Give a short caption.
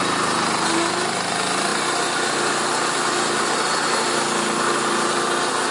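Portable bandsaw mill's small gasoline engine running steadily at speed while its band blade cuts through a hardwood cant.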